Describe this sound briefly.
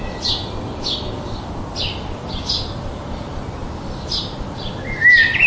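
Birdsong.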